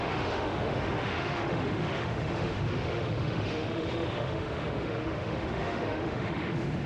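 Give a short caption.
Jet airliner engines running on the runway: a loud, steady rumbling noise.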